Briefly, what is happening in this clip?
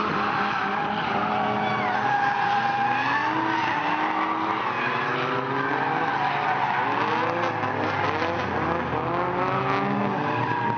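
Drift cars at a circuit: several engines revving up and down at once, their notes rising and falling as they slide through corners, with tyres squealing throughout.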